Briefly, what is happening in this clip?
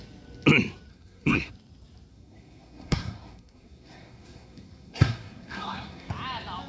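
A volleyball being kicked back and forth on a wet, muddy court: a string of sharp thuds.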